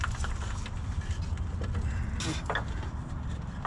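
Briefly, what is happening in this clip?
Irregular clicks and knocks of a small plastic cover being worked loose by hand from its mounting beside a Land Rover V8's exhaust manifold, over a steady low rumble.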